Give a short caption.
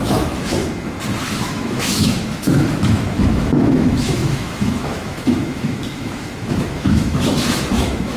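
Bare feet padding and sliding on tatami mats, with practice uniforms swishing and bodies landing on the mats in irregular thuds during a martial arts throwing demonstration.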